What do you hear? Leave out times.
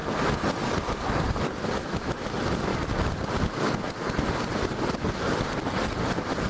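Steady wind rush and buffeting on a helmet-mounted microphone from a Honda NC700X motorcycle cruising at about 45 mph, with the engine and road noise underneath.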